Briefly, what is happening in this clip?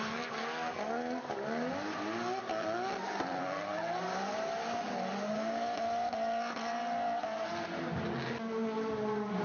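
Drift cars' engines revving up and down again and again, with tyres screeching as the cars slide sideways through the turns.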